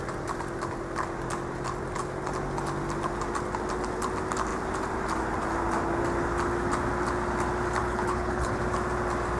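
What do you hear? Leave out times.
Trotting harness horses' hooves clip-clopping rapidly and evenly on a tarmac road, over the steady hum of a motor vehicle engine running alongside.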